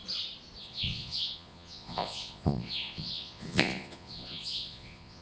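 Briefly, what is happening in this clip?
Small birds chirping and twittering continuously.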